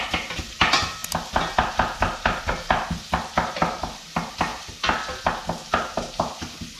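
Wooden spoon stirring and scraping around a stainless steel saucepan of chopped onions, chilies, ginger, galangal and kaffir lime leaves frying in coconut oil, in quick regular strokes about four a second.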